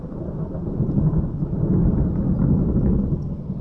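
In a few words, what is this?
thunder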